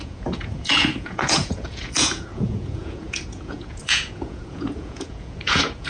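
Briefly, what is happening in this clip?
Eating orange wedges: about seven short, irregularly spaced biting and sucking sounds, with quiet chewing between.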